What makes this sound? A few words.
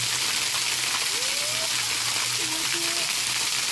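waterfall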